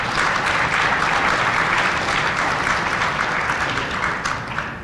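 Audience applauding, a dense stream of claps that dies away near the end.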